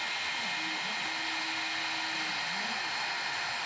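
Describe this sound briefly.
CNC router spindle running at high speed while its small bit mills isolation tracks into a copper-clad PCB blank, a steady high-pitched whine with cutting noise. Lower steady notes from the stepper motors come and go as the axes move the bit along the tracks.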